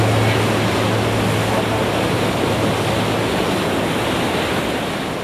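Steady rushing noise, like wind, fading slowly toward the end, with a low steady hum underneath that stops about three and a half seconds in.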